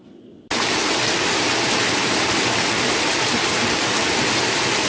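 Heavy rain pouring down steadily, cutting in suddenly about half a second in after faint quiet.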